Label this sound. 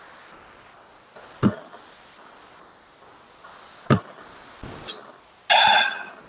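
computer mouse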